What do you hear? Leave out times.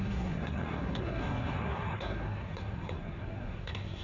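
Metal wok spatula scraping and clinking against a steel wok while basil and pork are stir-fried over a steady sizzle.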